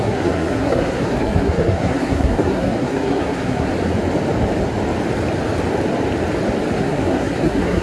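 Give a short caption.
Shallow creek rushing over rocks and riffles, a steady wash of running water.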